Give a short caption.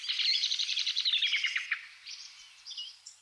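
European greenfinch nestlings begging while an adult feeds them at the nest.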